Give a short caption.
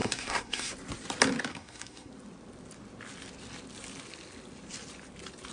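Red foam-ball slime (floam) being pressed, stretched and squeezed by hand, giving dense, irregular crunching and crackling with sharp pops as the beads shift and the slime tears.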